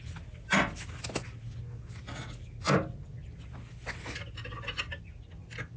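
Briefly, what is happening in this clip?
Hand tools and small metal parts being handled: scattered clinks, clicks and rustling.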